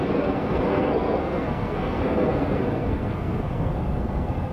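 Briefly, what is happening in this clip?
A Boeing 737-400's CFM56 turbofan engines at take-off power as the jet rolls, lifts off and climbs away.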